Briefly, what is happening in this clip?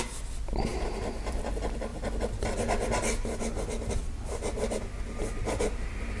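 BIC ballpoint pen scratching across drawing paper in runs of quick, short strokes with brief pauses, pressed firmly to darken the sketch.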